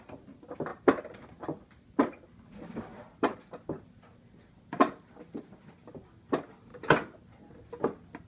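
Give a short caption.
Irregular knocks and clatters of a wooden baby push walker toy being grabbed and banged by a baby, about a dozen hits of uneven loudness with short gaps between them.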